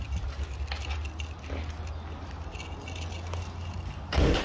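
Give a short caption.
Metal mesh security screen door being unlatched and opened by its knob: a few sharp clicks of the latch.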